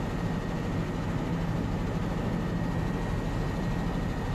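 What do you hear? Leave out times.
Helicopter engine and rotor noise heard from inside the cabin in flight: a loud, steady drone with a thin, high whine held throughout.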